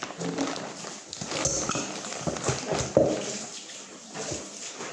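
Plastic bag of fish fillets crinkling as it is handled and shaken, with irregular knocks as the fish are tipped into a stainless-steel bowl; the sharpest knock comes a little past halfway.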